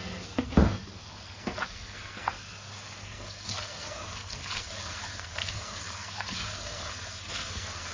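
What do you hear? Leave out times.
Kitchen tap running into a stainless steel bowl of small fish as hands swish and rub them under the stream, rinsing off the salt.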